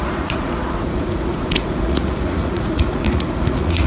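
A USB keyboard being handled and plugged in: a few faint, irregularly spaced clicks and knocks with light rustling.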